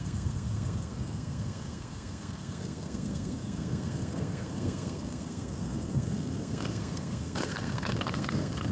Morille-Salamanca, Art Graveyard, metal piece spinnig
Morille-Salamanca, Metal sculpture spinning, wind, birds, flies